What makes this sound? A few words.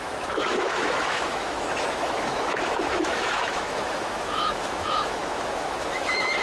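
horse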